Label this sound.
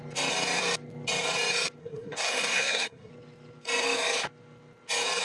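blade grinder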